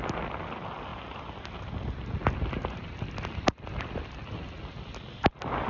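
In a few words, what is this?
car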